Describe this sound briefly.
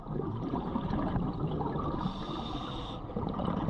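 A scuba diver breathing through a regulator underwater.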